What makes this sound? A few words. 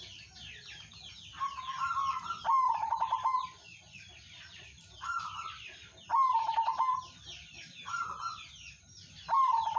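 zebra dove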